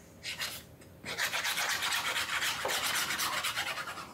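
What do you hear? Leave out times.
Fine tip of a squeeze glue bottle rubbing and scratching along a strip of card stock as glue is laid on.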